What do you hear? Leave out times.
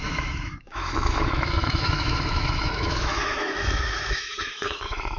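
Tiger roaring and growling in long, deep stretches.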